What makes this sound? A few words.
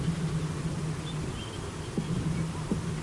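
insect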